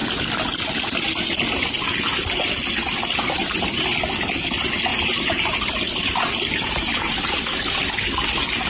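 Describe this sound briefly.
Hot spring water pouring steadily over rocks into a stone bath, a continuous splashing trickle.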